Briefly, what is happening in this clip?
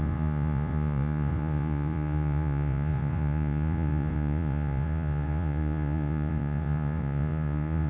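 Steady drone of an airliner's jet engines heard from inside the cabin: a low hum with a few steady whining tones over a constant rush, with no change in pitch or loudness.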